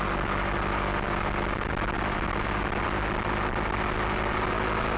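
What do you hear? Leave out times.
A moving vehicle's engine drone and loud, steady road and wind noise, heard through an onboard camera's microphone.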